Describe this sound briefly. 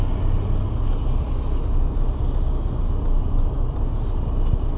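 Steady low rumble of a car standing with its engine running, heard from inside the cabin, with faint ticks at a regular pace.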